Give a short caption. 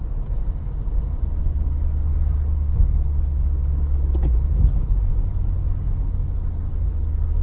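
Car driving on the road, recorded from inside the cabin: a steady low rumble of engine and tyre noise. A few short clicks or knocks break through.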